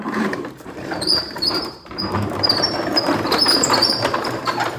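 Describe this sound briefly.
A plastic toy vehicle pushed along a hardwood floor.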